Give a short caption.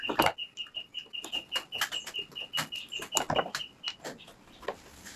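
Small metal clicks and taps as a Walbro chainsaw carburetor is taken apart by hand and its cover and tiny screws are handled on a wooden bench.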